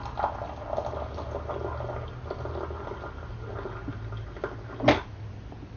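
Hot water from a Cuisinart water heater running and bubbling into a small cup, over a steady low hum. A sharp knock sounds about four and a half seconds in.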